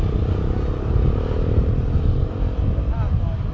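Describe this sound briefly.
Wind noise on the microphone of a moving bicycle.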